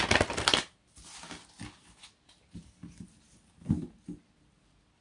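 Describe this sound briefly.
A deck of large reading cards being shuffled by hand.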